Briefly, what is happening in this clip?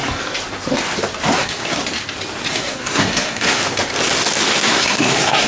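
Miniature Pinscher puppies playing, with scuffling and scratching on a rug and brief puppy noises.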